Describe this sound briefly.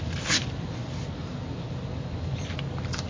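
Bearded dragon biting and chewing a live mealworm.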